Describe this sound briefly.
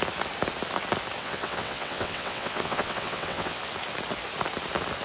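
Rain falling steadily on a tent and the forest around it.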